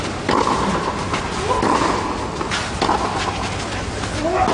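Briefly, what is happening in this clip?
Tennis rally.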